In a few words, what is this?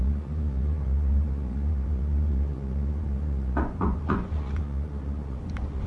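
rumble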